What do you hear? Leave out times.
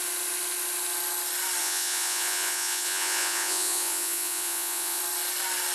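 Belt grinder running with a steady hum while a forged carbon-steel knife blade, held in a clamp-on bevel jig, is ground against the belt.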